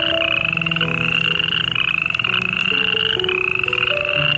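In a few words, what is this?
frog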